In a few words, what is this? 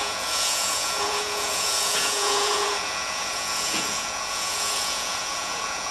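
wood lathe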